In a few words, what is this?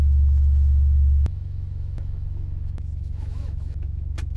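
car engine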